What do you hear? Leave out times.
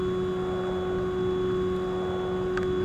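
Electric motor humming steadily.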